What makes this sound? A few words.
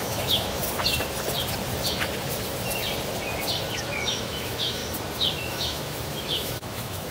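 bird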